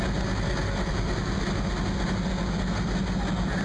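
Steady heavy rumble of a train in motion, with the deep running of an ALCO WDM3A diesel-electric locomotive standing close alongside.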